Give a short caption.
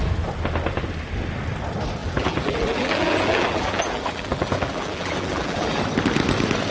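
War-film battle sounds.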